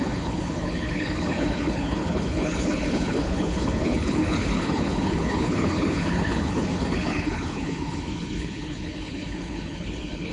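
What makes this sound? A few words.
freight train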